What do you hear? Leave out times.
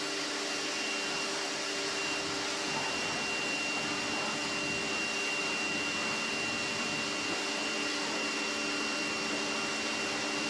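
Kärcher electric pressure washer running steadily, its motor and pump giving a constant whine under the hiss of the water jet spraying onto a motorcycle during the rinse.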